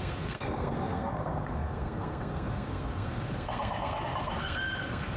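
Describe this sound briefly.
Insects shrilling in a steady high-pitched chorus.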